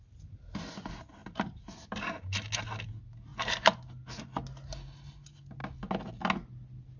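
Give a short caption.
Plastic Littlest Pet Shop toy figures handled by hand, with scattered small clicks and knocks as they are moved and set down.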